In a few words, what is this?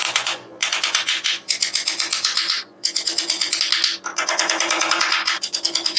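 hammer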